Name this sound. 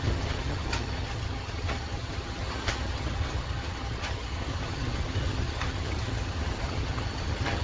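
thunder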